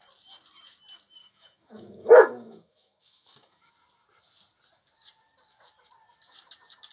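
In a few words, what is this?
dog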